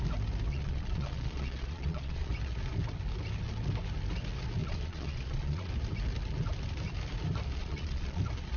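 A car driving in rain: a steady low rumble of engine and tyres on wet road, with rain hitting the car.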